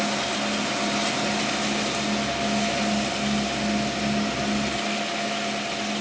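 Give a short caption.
Tractor engine and its mounted three-section grass mower running steadily while mowing.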